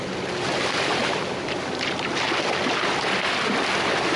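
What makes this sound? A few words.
ocean waves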